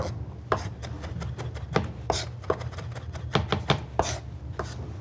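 Chef's knife chopping onion on a wooden cutting board: an uneven series of short knocks as the blade strikes the board, roughly two or three a second.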